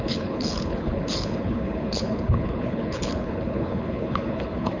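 A few light clicks and scrapes of small metal parts being handled as the fuel bowl nut and float bowl come off a Tecumseh carburetor. They are mostly in the first three seconds, then it goes quiet.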